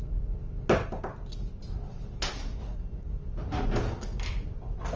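Pocket items and a belt with a metal buckle dropped one after another onto a hard deck floor, clattering in about four separate bursts over a steady low hum.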